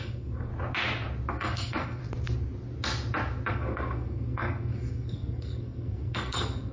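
Magnetic building sticks clicking as their ends snap onto metal connector balls and tap on a wooden tabletop: a dozen or so sharp, irregularly spaced clicks, the loudest about a second in.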